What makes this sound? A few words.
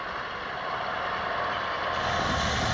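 truck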